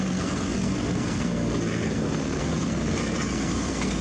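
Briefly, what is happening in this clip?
SANY SY75C mini excavator's diesel engine running steadily as the machine works.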